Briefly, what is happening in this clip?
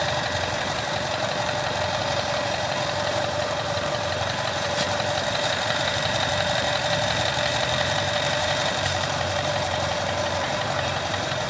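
Diesel farm engine running steadily, an even unbroken drone.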